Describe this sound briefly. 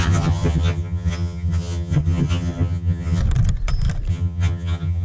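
Old wooden gate being handled and pushed through: scattered knocks and clicks of the wooden boards and a rattling metal chain fastening.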